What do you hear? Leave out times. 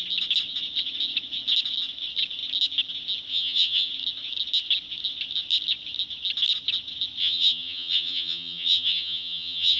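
Frog chorus in a swamp: a dense, unbroken high-pitched trilling.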